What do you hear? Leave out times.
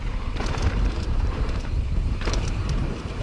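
Wind rushing over a rider-mounted camera's microphone with a heavy low rumble, mixed with mountain bike tyres rolling fast over a hard-packed dirt trail and frequent clicks and knocks of the bike over bumps.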